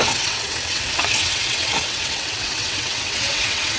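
Marinated chicken tikka pieces sizzling in hot ghee in a nonstick frying pan as more pieces are laid in by hand. There are a few short sharp sounds as pieces land, about half a second, one and one and a half seconds in.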